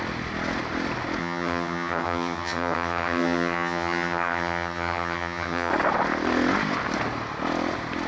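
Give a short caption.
Dirt bike engine running under way on a rough dirt track, its pitch rising and falling with the throttle, with scattered sharp knocks and clatter.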